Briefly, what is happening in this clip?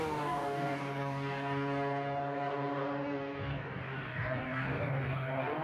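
BMW cars driven hard on a race track, passing one after another; their engine notes climb and fall as they change gear and go by, with some tyre noise.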